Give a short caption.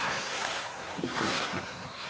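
Soft, irregular footsteps swishing through long grass and leafy undergrowth, with quiet outdoor background.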